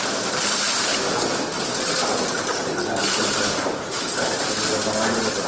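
Indistinct murmur of several voices over a busy room's background noise, with no clear words.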